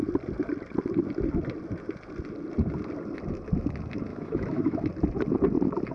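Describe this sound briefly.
Muffled underwater noise: water rushing and bubbling against the camera, swelling and falling unevenly, with scattered faint clicks.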